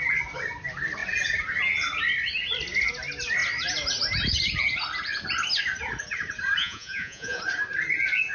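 Several white-rumped shamas singing at once, a dense unbroken chorus of fast chirps, trills and whistles. Two dull low thuds sound, one about halfway and one near the end.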